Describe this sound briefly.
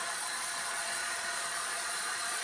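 Ingco electric paint spray gun running steadily while spraying paint, a steady motor whine over a loud hiss of air.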